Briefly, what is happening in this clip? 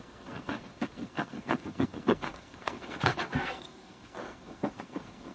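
Knife slicing a red onion on a wooden cutting board.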